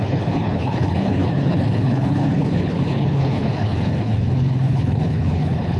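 A steady low rumble of a running engine, with no separate clicks.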